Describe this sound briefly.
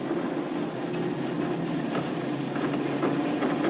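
A rail vehicle running along track: a steady rumble with scattered clicks and knocks from the wheels on the rails.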